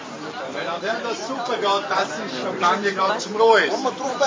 naschmarkt, vienna, austria - saturday, afternoon, walk